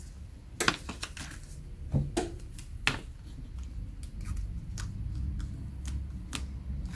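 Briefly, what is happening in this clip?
Irregular light clicks and taps from hands handling heat tape and sublimation paper: tape pulled from a dispenser, torn off and pressed down onto the paper over a mouse pad.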